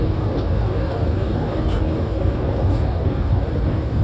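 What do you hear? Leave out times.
Steady low rumble of a motorcycle on the move, engine and wind noise mixed, with no change in pace.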